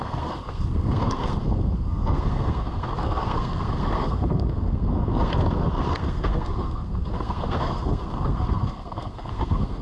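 Wind buffeting the microphone over the rumble of a mountain bike rolling down a dirt trail, with scattered knocks and rattles.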